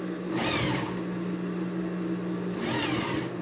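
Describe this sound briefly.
Electric sewing machine running, stitching a fabric bias strip onto a quilted piece: a steady motor hum.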